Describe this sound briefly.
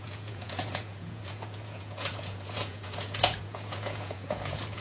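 Small cardboard Funko Mystery Mini box being handled: irregular light taps, clicks and scrapes of fingers and nails on card as it is turned over and picked at to open it.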